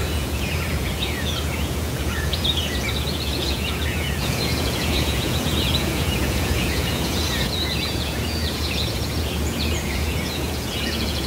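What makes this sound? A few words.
birds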